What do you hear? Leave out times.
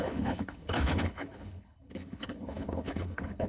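Irregular clicks, knocks and rustling of things being handled.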